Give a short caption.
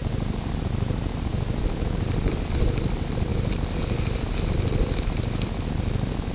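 Wind rumbling over the microphone of a camera lying in the snow, with faint, irregular high crackling and ticking. No engine can be picked out.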